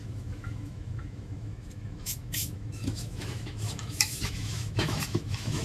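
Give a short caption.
Kitchen food-preparation sounds.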